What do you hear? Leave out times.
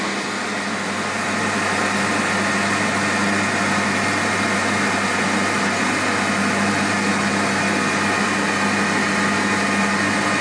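MAHO MH 700 C CNC milling machine running under power: a steady mechanical hum with several steady whining tones from its motors and drives.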